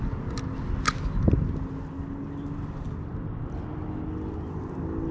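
Spinning reel being cranked to retrieve line after a cast, its gears giving a steady whirring hum that shifts in pitch near the end. A couple of sharp clicks about half a second in, and wind rumbles on the microphone.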